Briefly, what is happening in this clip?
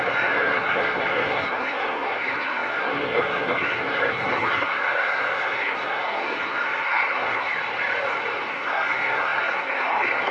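A Galaxy CB radio's speaker carrying a busy channel while the operator listens: several voices overlapping one another, garbled and hard to make out.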